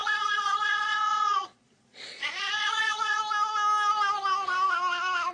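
A cat giving long, drawn-out, unusual meows. Two calls are each held for two to three seconds at a nearly steady pitch and sag at the end, and a third starts right at the end.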